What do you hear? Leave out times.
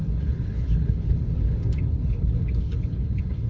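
Steady low rumble of engine and road noise inside a moving vehicle's cabin.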